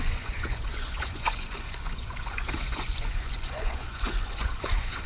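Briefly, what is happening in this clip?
Paddle strokes in water: small irregular splashes and drips off the blade over a steady low rumble.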